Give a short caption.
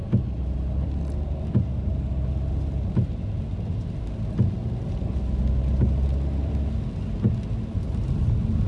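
Steady low rumble of a car's engine and tyres heard from inside the cabin on a wet road.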